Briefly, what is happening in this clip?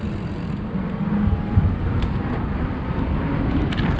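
Mountain bike ridden along a forest trail from a wooden boardwalk onto dirt: a steady low rumble of tyres and wind on the ride camera's microphone.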